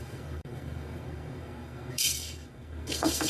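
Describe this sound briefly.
Wooden spatula stirring black peppercorns in a dry aluminium kadai.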